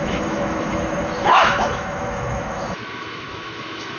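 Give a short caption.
A small dog barking in sharp single yelps.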